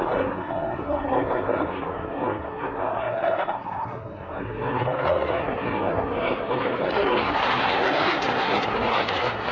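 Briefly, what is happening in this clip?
Eurofighter Typhoon fighter jets' engines running loudly through a dogfight display.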